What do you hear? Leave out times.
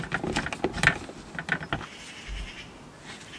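Hand screwdriver working the screws of a Volkswagen Golf Mk5's plastic engine undertray: rapid, irregular clicking and light rattling.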